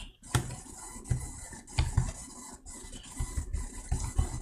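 A few scattered computer keyboard keystrokes, irregularly spaced, over faint room noise.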